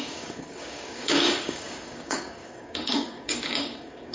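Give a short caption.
Irregular metallic clicks and clinks of a small wrench on the chain-tension lock nuts of a garage door opener's rail and chain.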